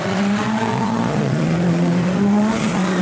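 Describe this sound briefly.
Jokkis race cars racing on a gravel track, several engines revving up and down together as they accelerate and lift through the turns.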